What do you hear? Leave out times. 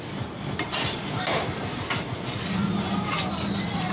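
Spoons scraping and clinking against a saucepan as thickened praline candy is scooped out and dropped by spoonfuls. The clinks come irregularly.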